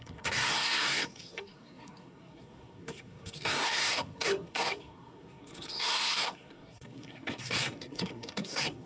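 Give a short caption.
Cordless drill driving screws into a wooden fence.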